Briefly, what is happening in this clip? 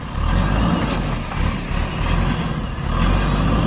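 JCB backhoe loader's diesel engine running while the machine works.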